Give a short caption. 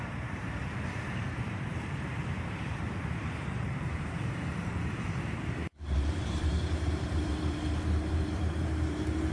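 Steady noise of city road traffic.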